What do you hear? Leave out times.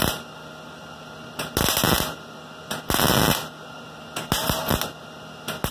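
Wire-feed welder laying tack welds on a car quarter-panel seam.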